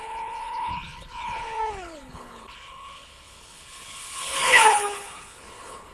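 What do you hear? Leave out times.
Electric motor and propeller of a small 4S-powered Depron RC speed plane whining in flight.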